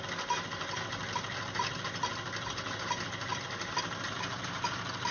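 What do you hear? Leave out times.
Toy two-cylinder steam engine running steadily and driving belt-driven tin workshop models.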